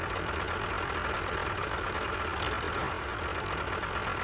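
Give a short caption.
Tractor engine running steadily with a low chug.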